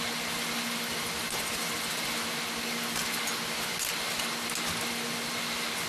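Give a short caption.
Scattered sharp, light clicks and taps of a bicycle's inner brake cable being fed through the brake lever and cable housing.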